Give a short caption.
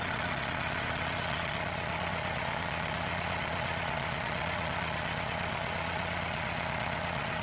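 Cummins 4BT four-cylinder diesel engine running at a steady idle on a stand.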